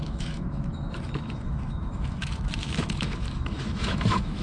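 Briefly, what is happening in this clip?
Kitchen knife cutting and scraping through charred grilled fish on a bamboo cutting board: a run of short scrapes and crackles of the skin.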